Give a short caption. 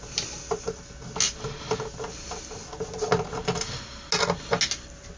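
Screwdriver backing screws out of the panel of a T-862 rework station: irregular small clicks and scratches.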